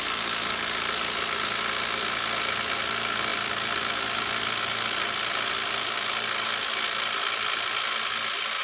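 Hyper Tough brushless 12-volt impact driver (98809) hammering continuously with the trigger held, its rapid impacts running steadily without a break. It is under heavy load, tightening a bolt against hydraulic rams as the pressure builds.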